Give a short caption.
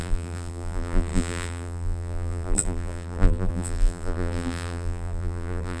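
Outboard motor running steadily at slow trolling speed, a low even hum, with wind buffeting the microphone and choppy water washing past the hull.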